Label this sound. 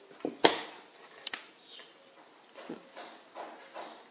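pliers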